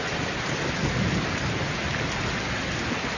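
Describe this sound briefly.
Heavy rain falling steadily on waterlogged ground and foliage: a dense, even hiss, with a few low rumbling swells that rise and fade.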